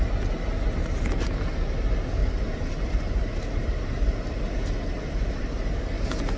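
Steady low rumble inside a car's cabin, with a few brief clicks.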